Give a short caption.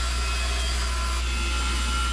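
Bandsaw running with a steady hum, its blade cutting through a cedar mold to free a cast resin blank.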